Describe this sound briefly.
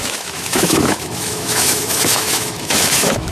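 Thin plastic shopping bags rustling and crinkling in irregular bursts as they are lifted out of a shopping cart and loaded into a car.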